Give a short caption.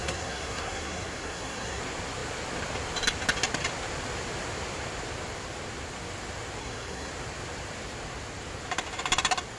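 A steady, even hiss throughout, with short metallic clinks of hand tools and gearbox parts being handled on an outboard motor's lower unit.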